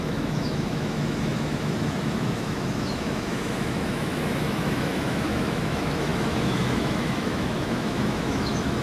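Steady low rumbling drone of a passing container ship's engine heard across the water, with a few faint high chirps over it.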